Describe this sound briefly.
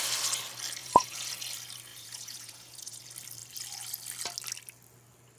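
Beef and chopped onions sizzling in a pan, with a utensil clicking against the pan.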